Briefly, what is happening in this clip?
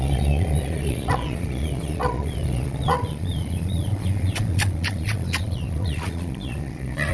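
Aseel hen's chicks peeping over and over in thin, high notes, with a few short, lower clucks from the hen among them.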